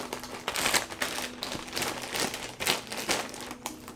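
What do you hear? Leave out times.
Clear plastic zip-top bag holding bread rolls crinkling and rustling as it is handled and packed, in a run of irregular crackles.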